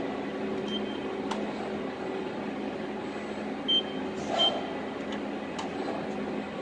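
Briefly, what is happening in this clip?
Amada HDS-1303NT CNC hydraulic press brake with its hydraulic pump running, a steady hum.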